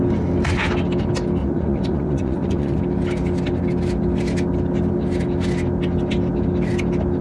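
Kitchen knife paring the skin off a Honeycrisp apple held in the hand: a run of faint short scraping cuts, with two louder knocks about half a second in, over a steady low hum.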